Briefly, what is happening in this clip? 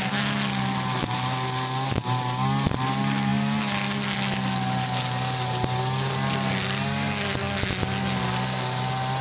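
Mitsubishi backpack brush cutter's two-stroke engine running steadily while its nylon string head cuts grass, the engine note wavering slightly as the line loads up in the grass. A few sharp clicks.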